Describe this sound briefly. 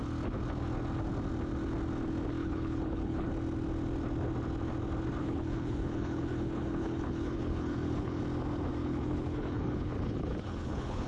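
A motor vehicle's engine running steadily on the road, heard from on board.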